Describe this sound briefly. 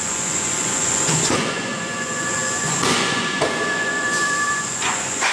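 Forging-line machinery running with a steady hiss.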